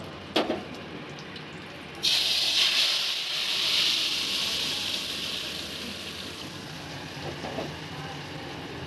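Hot oil sizzling as food deep-fries. The sizzle starts suddenly about one and a half seconds in and slowly dies down, after a couple of light knocks at the start.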